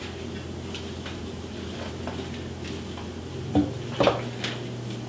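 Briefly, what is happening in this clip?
Fruit pieces being stuffed by hand into the cavity of a raw turkey in a roasting pan: soft handling noises with a few short, light knocks against the pan, over a low steady background hum.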